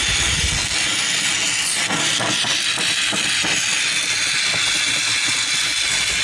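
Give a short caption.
Oxy-fuel torch flame hissing while brass filler rod is brazed onto a steel disc.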